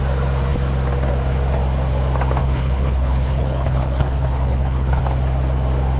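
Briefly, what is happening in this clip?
An engine running at a steady speed: a constant low drone that does not change in pitch.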